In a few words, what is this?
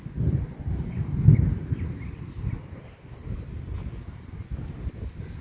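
golf club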